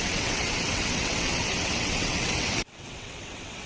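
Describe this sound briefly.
Steady rushing roar of Lodh Falls, a high waterfall.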